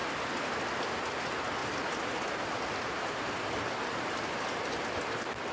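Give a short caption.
Heavy typhoon rain falling steadily on a thatched roof and a wet concrete yard.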